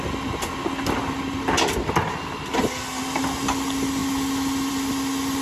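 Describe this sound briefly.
Rear-loader garbage truck idling with a steady hum while bags and carts knock at the hopper.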